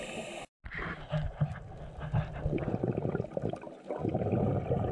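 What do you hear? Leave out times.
Underwater scuba breathing.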